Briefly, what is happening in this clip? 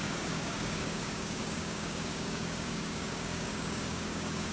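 D&S IQ 2.0 touchless in-bay car wash running: a loud, steady rushing noise with a faint low motor hum underneath.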